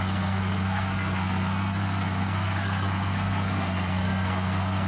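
Komatsu D63E crawler bulldozer's diesel engine running at a steady, unchanging pitch while the machine pushes dirt and rock with its blade.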